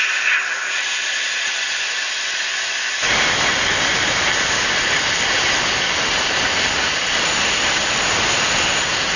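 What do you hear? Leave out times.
Cut 50 ST plasma cutter cutting steel tube: a loud steady hiss of the arc and its compressed air.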